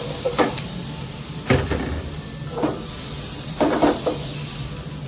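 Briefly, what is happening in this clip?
Prawns and garlic sizzling in hot oil in a frying pan.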